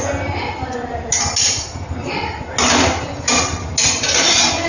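Metal spatula scraping and knocking against an aluminium kadai in several short strokes, spreading mustard oil that has just been poured into the pan. A low steady hum runs underneath.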